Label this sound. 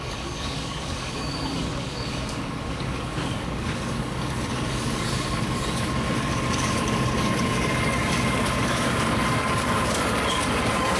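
diesel train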